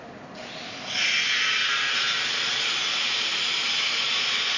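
A steady, loud hiss of rushing air that switches on about a second in and runs on evenly, from the laser cutter's air system starting up.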